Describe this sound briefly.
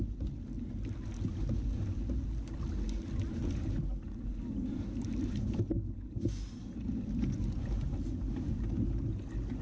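Muffled low rumble of wind and water around a fishing kayak, heard through a mounted camera, with two brief hisses.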